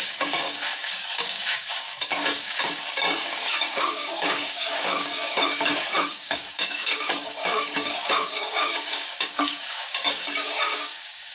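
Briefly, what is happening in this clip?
Chopped onion, garlic, green chilli and tomato sizzling in hot oil in an aluminium pressure cooker.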